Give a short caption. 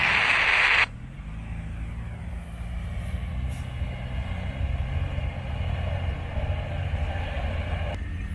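Off-road 4x4 engines running at low revs as the trucks crawl down a steep slope: a steady low rumble.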